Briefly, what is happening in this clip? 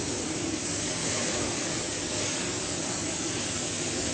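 Steady workshop background noise: an even hiss with a faint low hum, and a couple of brief faint ticks.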